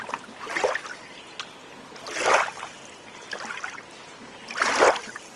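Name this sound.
waves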